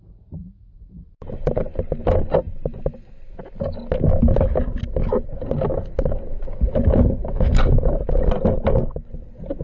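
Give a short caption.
Underwater sound from a spearfisher's camera in the sea.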